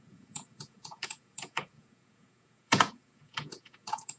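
Computer keyboard keys clicking in short, irregular taps, with one louder press about three seconds in.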